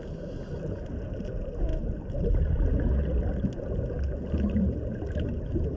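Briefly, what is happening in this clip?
Water sloshing and gurgling over a steady low rumble, with three louder surges.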